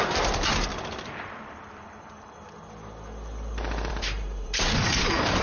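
Film gunfire: a heavy rifle shot right at the start and another about half a second in, each with a long echoing tail. A low rumble builds in the middle, then a burst of rapid gunfire comes near the end.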